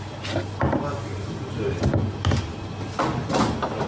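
Sharp metal clacks and knocks from espresso-making: a portafilter being tamped and handled, then fitted into the espresso machine's group head. There are several separate clacks, the loudest around halfway, over a steady low hum.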